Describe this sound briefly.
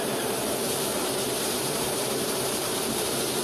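Red-hot steel kitchen knife pressed into a frozen-solid tomato, sizzling with a steady hiss as the glowing blade meets the ice, over a steady low hum.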